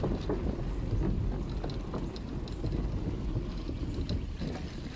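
Mountain bike rolling over a dirt trail and onto a wooden footbridge: a steady rumble of tyres and wind buffeting the microphone, with scattered clicks and rattles from the bike over the bumps.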